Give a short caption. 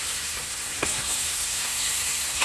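Eggplant chunks sizzling steadily as they fry in a metal pot while a wooden spatula stirs them, with a few light knocks of the spatula against the pot.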